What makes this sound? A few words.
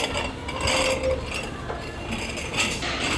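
dishes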